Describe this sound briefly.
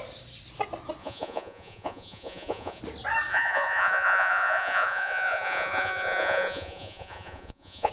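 Gamecock roosters crowing again and again.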